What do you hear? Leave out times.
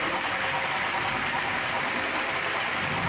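Model train passenger coaches rolling along the track: a steady hiss of metal wheels on the rails that slowly fades as the train moves away.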